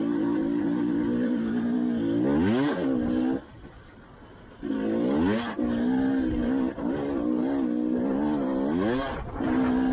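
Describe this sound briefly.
KTM 300 XC-W TPI two-stroke dirt bike engine under way, the throttle opening and closing, with its pitch rising on each pull several times.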